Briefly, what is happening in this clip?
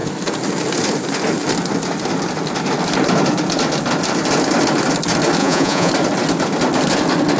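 Hailstorm: hail and rain pelting down steadily, a dense patter of countless small impacts.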